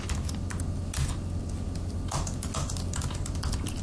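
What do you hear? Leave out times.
Typing on a laptop keyboard: faint, irregular key clicks.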